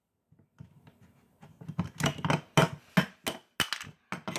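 Duplo bricks knocking and clacking on a hollow plastic toy-bin lid as a brick figure is hopped along it: a run of quick, irregular knocks starting about half a second in.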